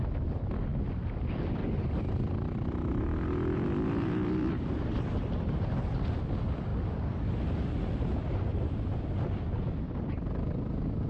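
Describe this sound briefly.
Dirt bike engine revving up and down as it is ridden round a motocross track, its pitch rising and falling several times, under heavy wind buffeting on the microphone.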